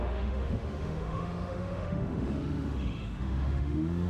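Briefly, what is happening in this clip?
Several sports and muscle cars accelerating hard away from the curb, one after another, their engines revving up in rising sweeps through the gears, with low engine rumble between the pulls.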